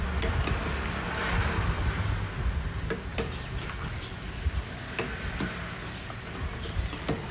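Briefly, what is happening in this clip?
Metal ladle stirring pumpkin pieces in a metal cooking pot of hot water, with about five sharp knocks of the ladle against the pot, over a steady low rumble.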